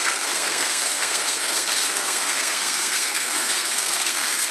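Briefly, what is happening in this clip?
Rain falling steadily onto roofs and pavement, an even, loud hiss with no let-up.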